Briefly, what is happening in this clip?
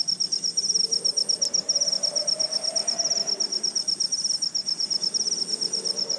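A continuous, high-pitched insect trill, pulsing rapidly at one steady pitch.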